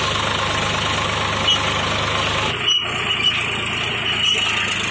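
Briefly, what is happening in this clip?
Sonalika tractor's diesel engine running steadily up close while it pulls a cultivator through the field.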